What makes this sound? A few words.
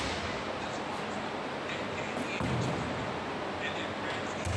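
ball bounce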